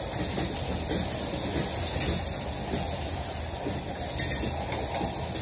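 Loaded coal hopper cars of a freight train rolling past: a steady low rumble of wheels on rail, with a few brief high scrapes of wheels rubbing against the rail.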